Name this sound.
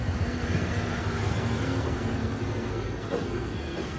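traffic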